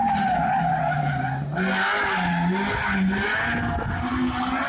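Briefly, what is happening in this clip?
Rally car engine revving hard, its pitch rising and falling as the car drifts through a tight roundabout turn, with tyres skidding.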